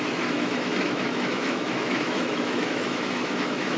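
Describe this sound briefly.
Metal lathe running steadily while the tool takes a turning cut along a steel shaft for R8 tooling, under flood coolant.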